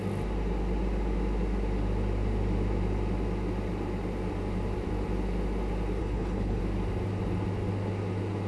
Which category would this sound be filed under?
Sound effects > Objects / House appliances